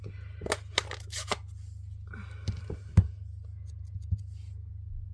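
Small clicks and taps of a plastic ink pad and a small clear stamp being handled: the stamp is inked and pressed onto cardstock, with a soft rustle near the middle and one sharp click a little past halfway. A low steady hum runs underneath.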